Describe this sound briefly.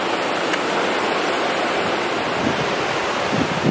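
Strong, gusty wind rushing through the leaves of tall trees ahead of a thunderstorm, a steady rushing noise with some wind buffeting on the microphone.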